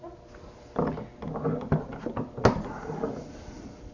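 Chisel work on a wooden dovetail joint at the bench: a run of irregular wooden knocks and scraping, with one sharp, loud knock nearly three seconds in.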